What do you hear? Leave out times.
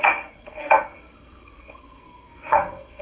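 Kitchen knife chopping peeled apple on a wooden cutting board: about eight separate chops at uneven intervals.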